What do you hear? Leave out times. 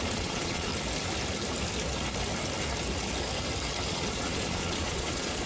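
A small waterfall: a thin stream of water spilling over a mossy rock ledge and splashing into a shallow pool. The splashing is steady and unbroken, with no change throughout.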